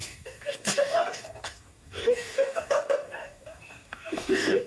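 A person laughing: short chuckling bursts in two runs, one around the middle and one near the end, with a few sharp clicks before them.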